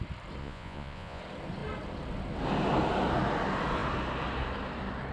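A van drives past, its tyre and engine noise swelling in about two and a half seconds in, peaking a second later and fading away. Underneath it runs a steady low rumble of wind on the microphone of the moving bike.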